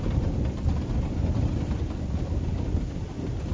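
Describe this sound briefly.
Thunderstorm: steady rain hiss with thunder.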